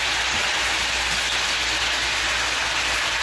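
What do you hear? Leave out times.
Pieces of beef frying in hot oil in a pan: a steady sizzle that slowly eases off as the meat sears.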